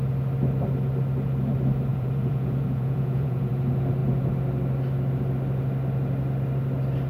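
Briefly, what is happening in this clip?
Running sound inside the passenger cabin of an ÖBB class 5022 Desiro diesel railcar under way: a steady engine drone over the rumble of wheels on track.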